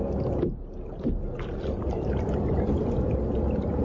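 Steady rumbling wind and water noise around a kayak, dipping briefly just under a second in, with faint light ticks over it.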